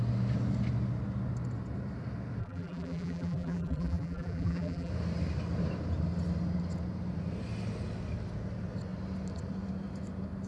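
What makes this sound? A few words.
hum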